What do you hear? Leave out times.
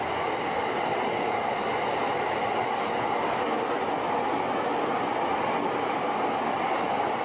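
Electric commuter trains passing close by, one after another, with a steady loud rumble of wheels on the rails.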